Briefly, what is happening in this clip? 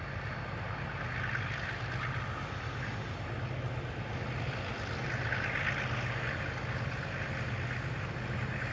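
Diesel locomotives of a grain train, an EMD-powered lead unit and an ALCO 48 class, working up a grade: a steady, deep engine drone that grows slowly louder as the train approaches.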